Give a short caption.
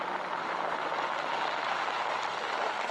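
Toyota pickup truck driving up a loose gravel track, its engine and tyres on the stones growing louder as it comes close, with scattered clicks from the gravel.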